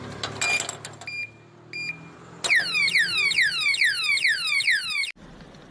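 Anti-theft alarm padlock: a click and a few short beeps, then its siren going off loudly in quick falling sweeps, about four or five a second, which cut off suddenly.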